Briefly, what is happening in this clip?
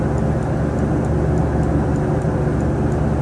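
Steady mechanical hum with faint, evenly spaced ticking over it, unchanging throughout.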